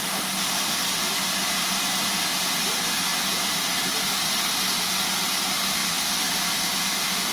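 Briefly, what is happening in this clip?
Steady hiss of escaping steam beside a standing steam-hauled train, even and unbroken throughout.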